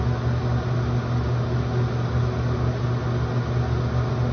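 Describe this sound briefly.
Steady low mechanical hum of a ventilation fan or air handler, with an even hiss over it and no separate strokes standing out.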